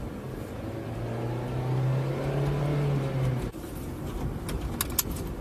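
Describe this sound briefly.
Honda Civic FD6's i-VTEC four-cylinder engine heard from inside the cabin, held at high revs with its pitch climbing steadily.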